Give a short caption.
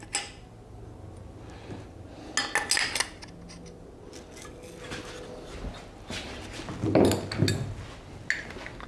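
Hand tools being handled and put away and a workbench being cleared: scattered clicks and knocks of wood and metal.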